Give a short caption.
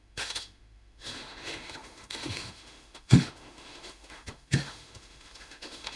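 Metal spoon scraping and gouging thick frost off a freezer wall, crunchy scrapes in irregular strokes.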